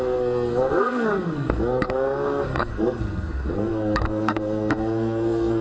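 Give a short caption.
Kawasaki Z900's inline-four engine through an aftermarket Akrapovic exhaust, accelerating hard through the gears again and again: the pitch climbs and drops sharply at each shift, with frequent short sharp cracks in between.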